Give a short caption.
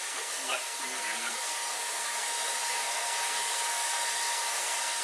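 Handheld hair dryer blowing steadily into a thin plastic bag to heat the air inside, a constant rush with a faint steady whine.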